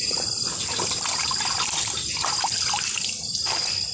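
Small splashes and drips of water as hands rinse a freshly cleaned catfish in shallow swamp water, over a steady high-pitched insect chorus.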